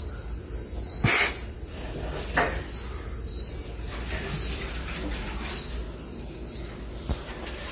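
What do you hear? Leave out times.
Feeder crickets chirping: a steady run of short, high chirps.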